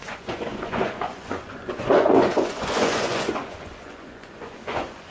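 Footsteps and rustling as someone moves through a small room full of junk, with scattered knocks and clicks, a louder clatter about two seconds in and a sharp click near the end.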